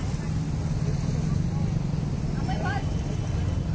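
Steady roadside traffic noise with indistinct voices, and a brief voice heard about three seconds in.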